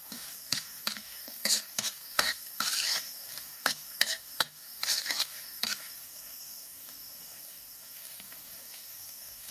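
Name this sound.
wok spatula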